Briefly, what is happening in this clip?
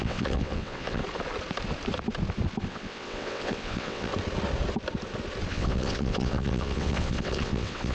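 Rain pattering on a 360 action camera as a mountain bike rolls down wet dirt singletrack, with many sharp ticks and knocks from the bike over the trail.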